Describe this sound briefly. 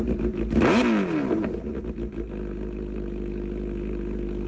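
Bimota Tesi H2's supercharged Kawasaki H2 inline-four idling through its Bimota slip-on exhaust.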